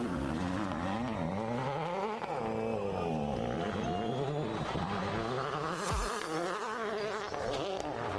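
Rally car engine revving hard as the car passes and pulls away, the revs climbing and falling again and again through gear changes.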